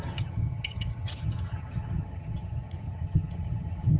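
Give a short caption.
Colored pencil shading on paper, a run of small scratchy strokes.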